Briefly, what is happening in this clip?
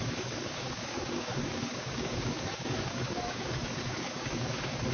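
6 kW IPG fiber laser cutting 1-inch carbon steel: a steady hiss of the cutting jet and sparks.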